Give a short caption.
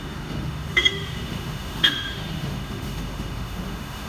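Steady street traffic: engines of passing cars, a motorcycle and a jeepney running with a low rumble.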